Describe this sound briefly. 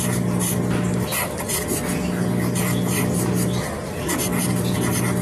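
Wooden graphite pencil writing on lined spiral-notebook paper: a run of short, faint scratching strokes.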